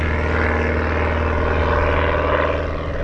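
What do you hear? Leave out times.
The piston engine and propeller of a light single-engine high-wing plane droning as it flies past low.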